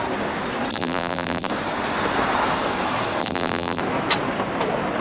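Steady rain wash with a low background murmur, broken by a few sharp clicks: about a second in, then twice more between three and a half and four and a half seconds in.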